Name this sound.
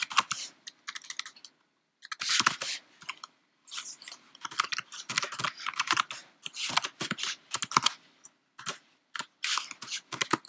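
computer keyboard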